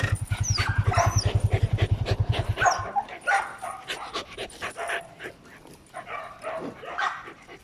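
A dog whining and yipping again and again, over a Yamaha Sniper motorcycle's single-cylinder engine idling with an even low throb that stops abruptly about two and a half seconds in.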